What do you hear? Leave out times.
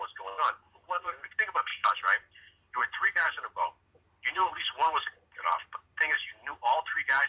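Speech only: a voice talking over a telephone line, thin and narrow-sounding, with short pauses between phrases and a faint steady hum underneath.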